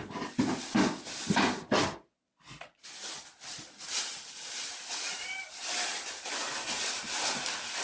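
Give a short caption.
Young kittens giving short, high, squeaky meows a few times.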